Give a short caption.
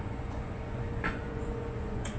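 A steel spoon clinking against a stainless steel bowl as dal is scooped out.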